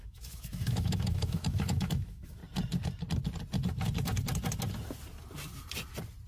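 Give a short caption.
Irregular metallic clicks, clinks and scrapes of hand tools and loose hardware being worked at a car's clutch pedal bracket under the dashboard.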